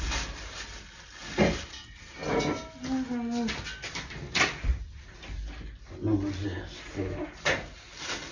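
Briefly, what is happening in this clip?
Plastic wrapping crinkling and rustling as it is pulled off bed-frame pieces, with scattered clicks and knocks of handling.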